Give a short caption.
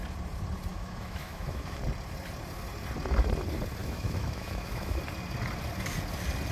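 Wind buffeting the microphone: an uneven low rumble with a few faint clicks.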